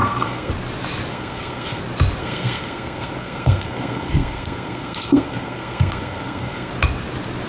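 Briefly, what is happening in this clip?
Wooden rolling pin rolling out bread dough on a counter: irregular light knocks and clicks, about a dozen.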